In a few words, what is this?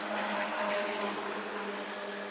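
motorboat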